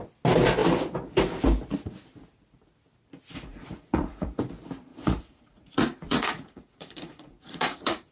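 A hard plastic power-tool carry case being handled on a wooden table: a string of knocks, scrapes and clicks as it is turned over and set down, with a pause of about a second near the middle and sharper clicks in the second half.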